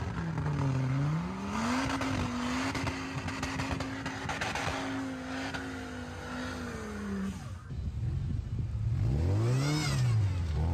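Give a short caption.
Off-road trial buggy engines revving hard under load as the buggies crawl over rough, muddy ground, the engine pitch rising and falling in long sweeps.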